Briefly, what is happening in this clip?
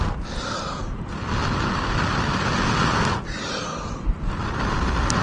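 A person blowing into a tinder bundle around a glowing char cloth ember.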